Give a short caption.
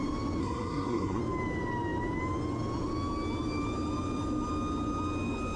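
Fire engine sirens sounding together.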